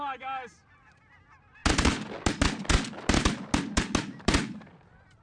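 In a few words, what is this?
goose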